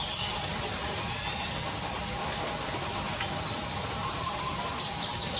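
Small birds giving short, high chirps every second or so, over a steady high hiss and a low background rumble.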